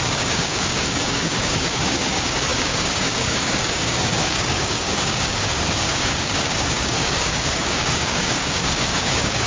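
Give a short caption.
Heavy rain pouring steadily onto a wet street, an even hiss of rain on pavement and puddles.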